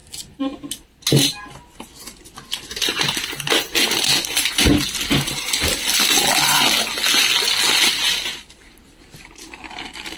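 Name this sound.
plastic wrap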